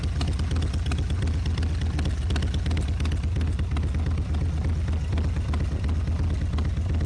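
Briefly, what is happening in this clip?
Harley-Davidson Fat Bob FXDF's Twin Cam 103 V-twin idling steadily and loudly, with no revving.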